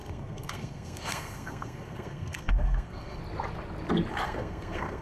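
Small fishing boat on choppy water: wind and light water slapping around the hull while a lure is cast and reeled. There are a few sharp light clicks and one brief low thump about two and a half seconds in.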